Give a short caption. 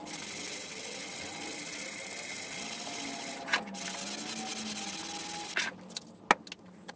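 Steel billhook blade being sanded by hand, a steady hissing rasp.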